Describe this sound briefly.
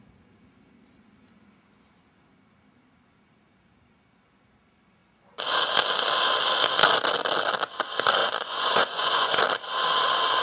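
A faint low hum with a thin, steady high-pitched whine.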